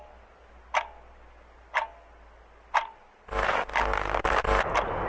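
A clock ticking four times, once a second, each tick sharp with a short ring. About three and a half seconds in, a burst of crackling static from an old television switching on takes over and settles into a steady hiss.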